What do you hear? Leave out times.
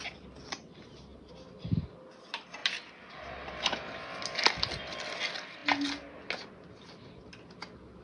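Clear purple slime being pulled out of its plastic tub and squeezed by hand, making irregular sticky crackling and popping clicks.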